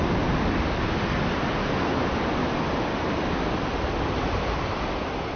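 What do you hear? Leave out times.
Ocean surf breaking and whitewater washing over the sand close by, a steady rush that swells and eases as the waves come in, with wind buffeting the microphone.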